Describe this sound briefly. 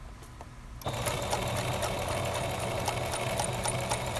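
Home electric sewing machine stitching denim: a few faint clicks of the fabric being handled.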